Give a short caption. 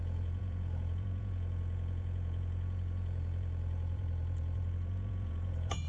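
Yanmar mini excavator's engine running steadily while its modified hydraulic rock breaker hammers a fence post into the ground in rapid blows. The hammering comes in three runs.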